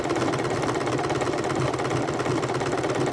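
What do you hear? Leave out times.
Electric sewing machine running steadily at speed, the needle stitching coils of fabric-wrapped cord together into a rope bowl.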